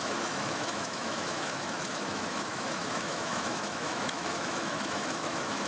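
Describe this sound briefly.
Heavy rain with hail pelting down during a storm: a loud, steady, dense patter of impacts that does not let up.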